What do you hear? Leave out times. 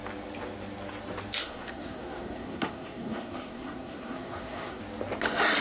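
A person eating with a metal fork and spoon: chewing a mouthful of stir-fried shrimp.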